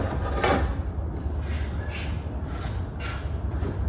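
Hand tools being rummaged through and knocked together: two sharp knocks in the first second, then softer clinks and handling noises, over a low steady hum.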